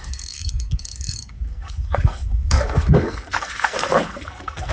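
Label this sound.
fishing reel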